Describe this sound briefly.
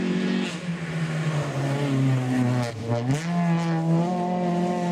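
Peugeot 206 rally car engine at high revs.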